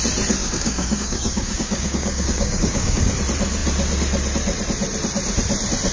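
Battery knapsack sprayer's electric pump running steadily with a rapid chatter, along with the steady hiss of water forced out as a fine mist through a brass spray nozzle.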